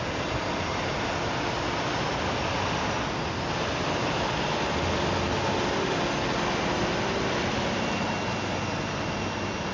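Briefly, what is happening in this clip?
Diesel engines of big-rig semi tractors running as they drive slowly past on the road, over steady traffic noise.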